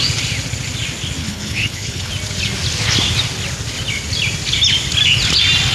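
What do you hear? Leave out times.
Indian ringneck parakeets chirping in many short, high calls over a low outdoor rumble.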